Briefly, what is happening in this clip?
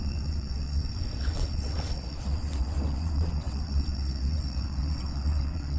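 Crickets trilling steadily at one high pitch, over a low rumble.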